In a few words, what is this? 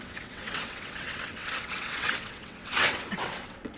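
wrapping paper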